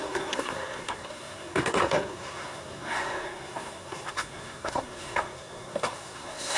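A telephone handset is put down on its cradle, a cluster of sharp clicks about two seconds in. Scattered lighter knocks and clicks follow.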